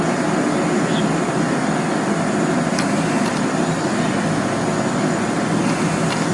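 EMD WDP4B diesel-electric locomotive's 16-cylinder two-stroke engine working hard as it accelerates a passenger train: a steady, unbroken engine drone.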